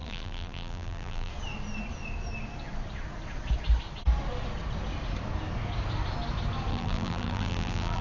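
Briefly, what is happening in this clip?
Birds chirping outdoors.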